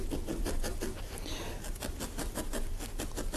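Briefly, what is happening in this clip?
Felting needle stabbing repeatedly through wool into a foam felting pad as an ear is felted onto a wool bear.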